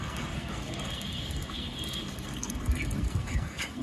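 Young ducks dabbling in a shallow plastic basin of water and feed, making soft wet splashing and sifting sounds, with a few sharper clicks near the end.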